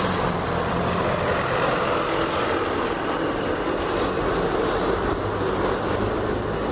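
City bus driving past close by, its engine running steadily with road noise.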